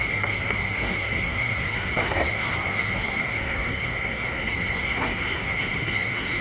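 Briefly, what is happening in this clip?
Night insects.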